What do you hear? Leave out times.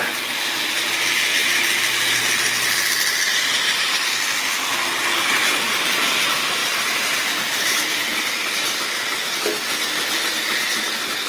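Model railway train running along the track, with a steady whirr of the small electric motor and the rattle of the wagons' wheels on the rails.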